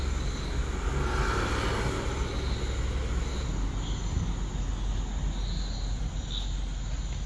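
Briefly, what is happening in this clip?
Land Rover Defender 110 idling with a steady low hum.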